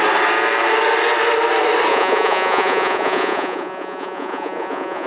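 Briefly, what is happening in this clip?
A pack of late model stock car V8 engines at full throttle, many engine notes rising and falling together as the field races through the turns.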